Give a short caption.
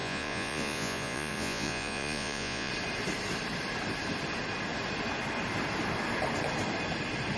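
Green passenger coaches of a locomotive-hauled train rolling past at speed: a steady rumble of steel wheels on rail, with a few sharp clicks as wheels cross rail joints.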